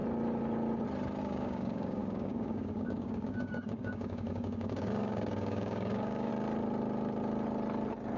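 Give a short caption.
Can-Am Outlander XMR ATV's V-twin engine running under way, its pitch rising and falling as the quad speeds up and eases off.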